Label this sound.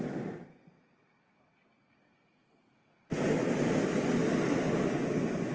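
balloon burner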